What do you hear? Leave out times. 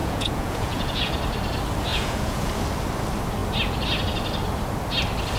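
Birds calling.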